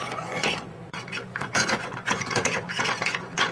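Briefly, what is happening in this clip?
Plastic internal Geneva drive model turned by a hand crank.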